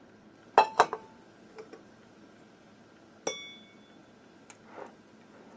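A stainless steel funnel knocking and clinking against the rim of a glass mason jar as it is handled and lifted off: two sharp knocks about half a second in, then a single ringing clink near the middle, with a few lighter ticks.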